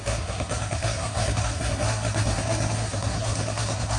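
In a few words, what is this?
tractor engine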